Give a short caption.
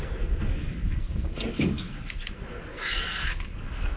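Irregular splashing in shallow water from a hooked peacock bass thrashing on the line, over a low steady rumble.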